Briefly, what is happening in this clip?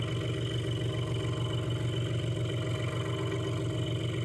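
Hegner Multicut 2S scroll saw running steadily, its reciprocating blade cutting through a thick block of wood along a traced circle; a loud, even motor hum throughout.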